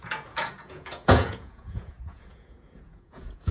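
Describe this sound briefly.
Cabinet doors being handled.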